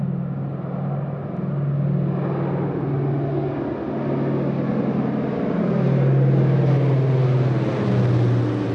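Four radial piston engines of a World War II Boeing B-29 Superfortress bomber droning as it passes low overhead. The drone swells to its loudest in the middle of the pass and eases a little near the end.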